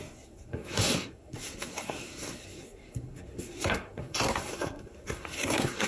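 Soft paper rustles and light taps from hands handling sticker sheets and pressing stickers onto planner pages. They come as a few short swishes, the clearest about half a second in and around three and a half seconds in.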